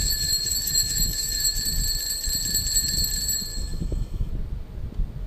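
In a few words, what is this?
altar bell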